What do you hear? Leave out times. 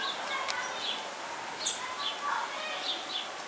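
Several wild birds chirping and calling: many short high chirps.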